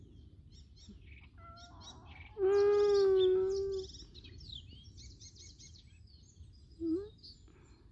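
Small birds chirping and twittering throughout, with a cat's loud, long, level meow about two and a half seconds in and a short rising mew near the end.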